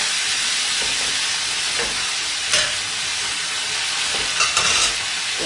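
Spaghetti in oil and a splash of salted water, and garlic and onion, sizzling steadily in aluminium frying pans on a gas hob. A utensil clacks against the pan about halfway and again several times a little over four seconds in, as the pasta is stirred.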